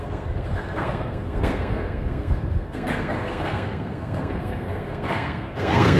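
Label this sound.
whoosh effect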